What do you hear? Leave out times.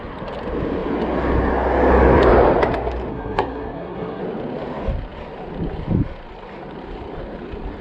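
Road bike rolling on asphalt, with steady wind and tyre noise on the rider's action camera.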